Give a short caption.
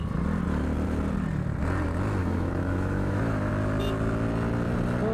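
Bajaj Pulsar NS200 single-cylinder motorcycle engine under way.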